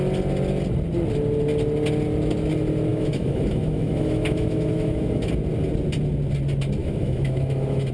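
Subaru rally car's flat-four engine, heard from inside the cabin, running hard on a gravel stage. Its pitch shifts with throttle and a gear change about half a second in, and stones tick off the underside of the car throughout.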